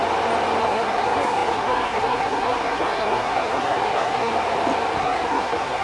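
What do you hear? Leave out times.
Explosion-proof exhaust fan running steadily, a hum with several held tones over a rush of moving air, drawing air out of the sealed spray booth.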